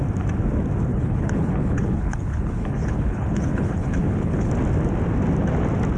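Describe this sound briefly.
Snowstorm wind buffeting the microphone of a camera on a moving bicycle: a loud, steady low rumble.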